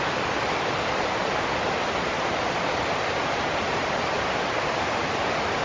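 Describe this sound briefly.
Rocky stream rushing over small cascades and rapids: a steady, even rush of water with no breaks or changes.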